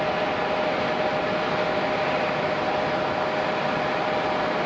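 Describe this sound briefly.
Jet airliner engines running steadily: a constant rushing noise with a steady whine held at one pitch throughout.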